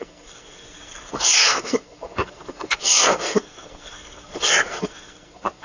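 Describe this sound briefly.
A man exhaling hard through the mouth with each rep of a one-arm incline dumbbell press.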